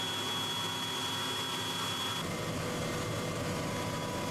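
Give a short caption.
EH-101 Merlin helicopter's turbine engines and rotor running, a loud steady noise with a high, steady turbine whine.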